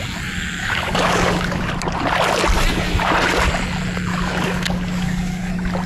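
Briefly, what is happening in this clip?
Water splashing and sloshing against a kayak in a shallow river, in several loud swells.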